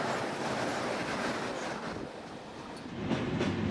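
Rushing noise of an ICE train passing close alongside at speed, heard from an open carriage window; it fades about two seconds in. A little after three seconds a lower rumble with rapid clicking sets in.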